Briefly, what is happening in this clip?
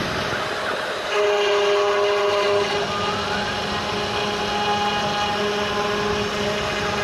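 CNC 3040 desktop router engraving wood with a V-bit, giving a steady machine whine. The main pitch shifts between a lower and a higher tone several times as the cut moves along the design.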